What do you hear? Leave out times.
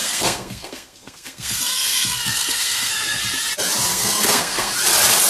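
Small electric motors of Lego robots whirring and whining as they drive, with plastic parts knocking now and then.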